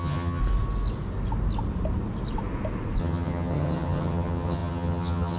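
Birds chirping, short high calls repeating about twice a second over a steady low rumble.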